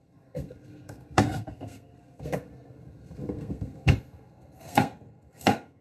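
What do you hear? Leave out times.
A cleaver chops pumpkin on a wooden cutting board, each stroke knocking on the board.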